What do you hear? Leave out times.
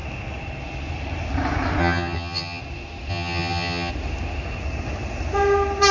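Diesel locomotive running with a steady low engine sound.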